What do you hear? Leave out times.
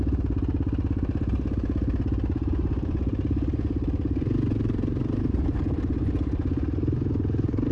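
Yamaha enduro motorcycle engine running continuously as the bike is ridden over a dirt trail.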